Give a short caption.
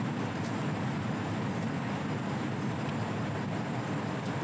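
Steady rush of a flowing river, with a continuous high-pitched insect trill over it.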